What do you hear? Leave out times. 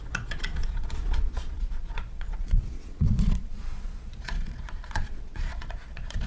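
Plastic parts of a 1/32 scale model aircraft kit being handled and fitted together by hand: scattered light clicks and taps, with a few louder knocks.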